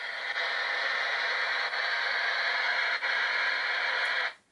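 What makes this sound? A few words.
radio static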